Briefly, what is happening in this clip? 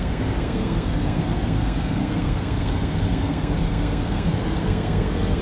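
Steady room tone: an even hum and hiss from air conditioning or ventilation, with no clear events.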